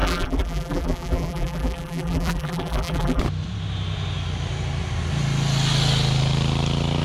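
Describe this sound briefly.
KTM 790 Duke's A2-restricted parallel-twin engine pulling hard along a mountain road, its revs rising and falling through the gears and bends. Wind rush on the microphone comes and goes.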